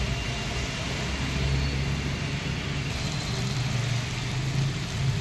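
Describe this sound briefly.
Traffic driving through rain on a wet road: a steady hiss of tyres on water and falling rain.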